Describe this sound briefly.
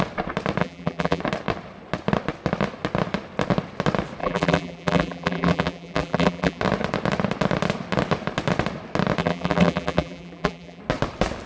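Aerial fireworks shells bursting.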